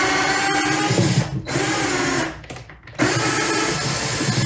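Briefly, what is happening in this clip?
Black & Decker electric drill with a step bit boring through a plastic container lid.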